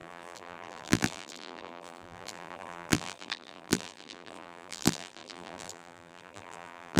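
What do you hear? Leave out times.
AK-74 assault rifles (5.45×39mm) fired in single shots by several shooters along a firing line: sharp reports at irregular intervals, a dozen or more, some nearly overlapping, some louder than others.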